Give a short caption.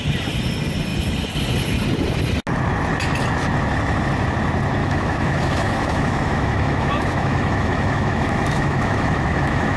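Fire apparatus diesel engines idling with a steady low rumble.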